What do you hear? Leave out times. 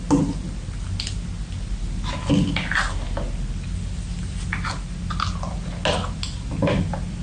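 Clear slime squelching and clicking as a plastic ladle stirs and lifts it among water balls, in scattered short wet squishes and pops.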